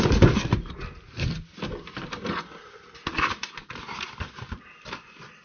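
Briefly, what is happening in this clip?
Packaging and parts being handled on a workbench.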